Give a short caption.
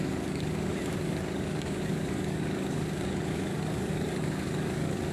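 An engine running steadily at an even pitch over a broad hiss. It is the small motor driving the firefighting hoses or the boat they work from.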